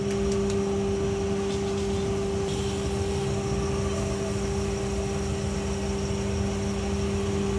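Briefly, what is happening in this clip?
Electric lathe motor running with a steady hum while an aluminium pot spins on its spindle.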